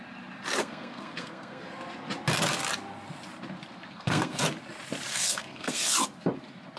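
Steel trowel swiping wet stucco basecoat onto foam board: a series of short scraping strokes, the loudest about two and a half seconds in and several more close together in the second half.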